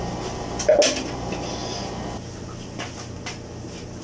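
A sharp metallic double knock about half a second in, followed by a few faint clicks.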